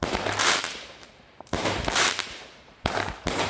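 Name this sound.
firework battery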